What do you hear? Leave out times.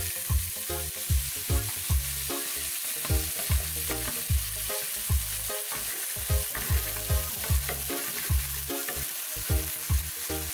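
Chopped onion, tomato and sweet pepper sizzling steadily in hot oil in a nonstick frying pan. The sizzle starts at once as the vegetables go in, and they are stirred with a metal spatula.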